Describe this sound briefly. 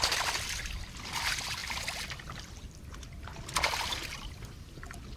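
A hooked herabuna (Japanese crucian carp) thrashing at the surface close to the bank, four short bursts of splashing as it is played in and netted, over a steady low wind rumble.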